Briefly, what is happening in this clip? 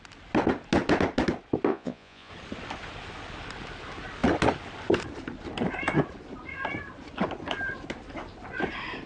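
Wooden mallet knocking a bundle of thin laminated wood strips down into a curved bending form, in bursts of several quick blows with pauses between.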